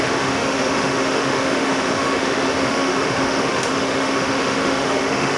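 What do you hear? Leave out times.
Metal lathe running with a steady hum and a constant tone while a light spring cut is taken along a jack screw to check how much the work deflects.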